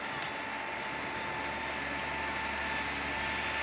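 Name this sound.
sheep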